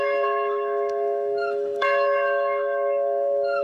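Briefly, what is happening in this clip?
A large bell hung on a wheel, swung by a rope, ringing.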